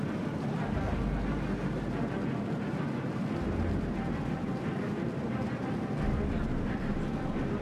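Airliner jet engines at takeoff power heard from inside the passenger cabin during the takeoff roll: a steady, loud noise with a low rumble.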